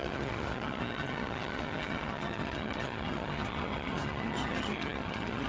Donegall Pl, Belfast, UK - Queens Arcade
Recording in a common space of shoppers, there is a distant violin player (usually performs in this area), a homeless man asking for money, and shoppers exiting stores. This is a day before Lockdown 2 in Belfast.